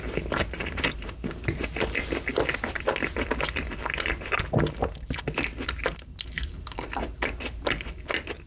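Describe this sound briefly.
Close-miked eating sounds: mouth chewing and biting, with many small sharp crunches.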